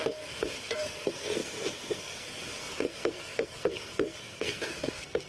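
Long steel spoon stirring and scraping sauce in an aluminium pot, striking the pot about three times a second with a short pause midway, over the sizzle of the sauce base frying in a little oil.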